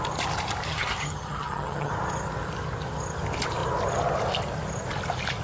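Shallow muddy rice-paddy water sloshing and splashing as hands grope through it for fish, with scattered small clicks over a low steady rumble.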